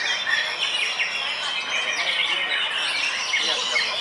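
White-rumped shamas and other caged songbirds singing at once in a dense, unbroken chorus of overlapping whistles and chirps.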